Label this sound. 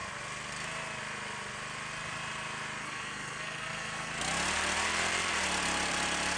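generator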